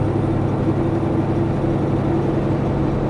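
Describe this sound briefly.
CAT C15 diesel of a Peterbilt 379 semi pulling under load, heard from inside the cab.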